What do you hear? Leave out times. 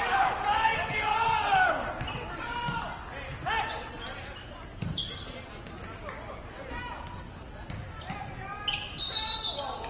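A basketball being dribbled on a hardwood gym floor during live play, with players' voices calling out over it.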